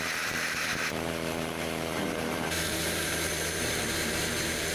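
Hilti rotary hammer drilling into concrete: a steady hammering motor sound that shifts abruptly about a second in and again near three seconds in as the shots change.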